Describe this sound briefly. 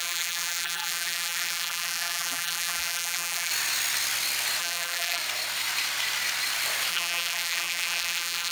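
Several battery-operated TrackMaster toy trains running on plastic track: a steady whirring and rattling of their small electric motors and wheels, with a low steady hum underneath.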